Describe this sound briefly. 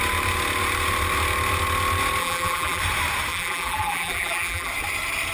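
Kart engine heard from on board at racing speed.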